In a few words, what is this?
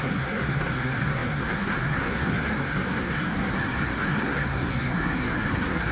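quadcopter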